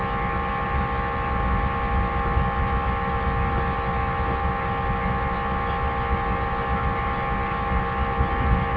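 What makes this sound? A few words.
electrical hum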